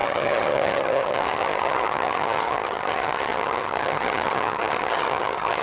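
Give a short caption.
Express passenger train hauled by a WAP7 electric locomotive passing through a station at speed.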